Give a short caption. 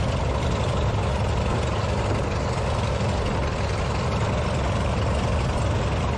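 Light aircraft's piston engine and propeller running steadily at low taxi power, an even, unbroken drone with a strong low hum.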